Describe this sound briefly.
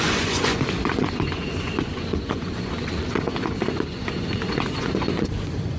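Raindrops tapping irregularly on tent fabric, heard from inside the tent.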